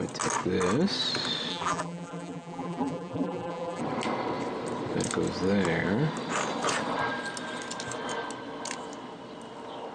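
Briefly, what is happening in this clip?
Small plastic model-kit parts of a Bandai G-Frame Freedom Gundam being handled and pressed together.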